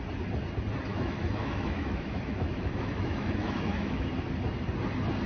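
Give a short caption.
Sydney Trains A set (Waratah) double-deck carriages rolling past a platform.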